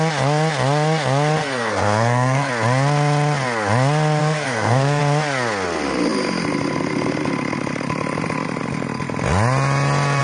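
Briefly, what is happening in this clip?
Stihl MS 382 two-stroke chainsaw running at full throttle while ripping along a log.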